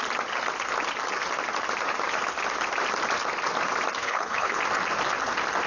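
Audience applauding, many people clapping in a dense, steady patter.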